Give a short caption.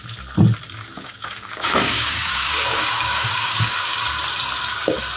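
Marinated sliced beef tipped from a bowl into hot oil in a pot: a spoon scrapes and knocks against the bowl.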